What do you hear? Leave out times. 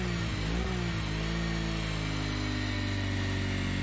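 Honda 3813 lawn tractor's engine running with its speed unsteady.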